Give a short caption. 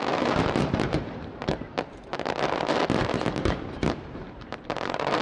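Fireworks display.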